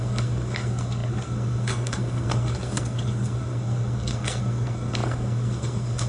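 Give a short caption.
Basketball trading cards being slid into soft plastic penny sleeves: faint, scattered plastic crinkles and ticks over a steady low hum.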